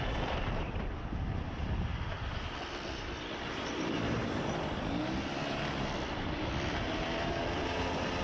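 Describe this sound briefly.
Suzuki LT80 ATV's small two-stroke single-cylinder engine running, revving up and dropping back several times as it is ridden.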